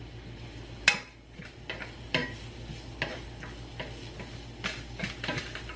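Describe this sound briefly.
Chopped cabbage and carrots sizzling in hot olive oil in a nonstick frying pan, stirred with a wooden spatula that scrapes and clicks against the pan.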